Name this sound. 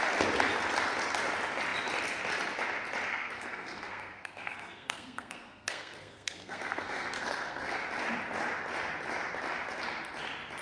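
applause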